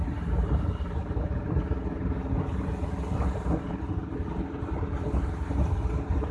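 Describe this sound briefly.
Small road vehicle running along a road, heard from on board: a steady motor hum over road rumble.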